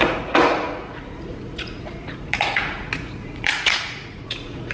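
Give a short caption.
Seafood shells, king crab legs, cracking and snapping as they are broken open by hand: a string of sharp, irregular cracks and crackles.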